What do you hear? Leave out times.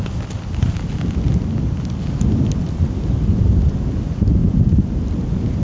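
Wind buffeting the microphone: a steady low rumble that rises and falls with the gusts.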